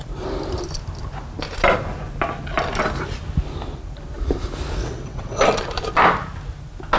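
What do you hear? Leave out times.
Floor tiles being lifted off the floor and set down on one another, a handful of separate hard clacks and knocks.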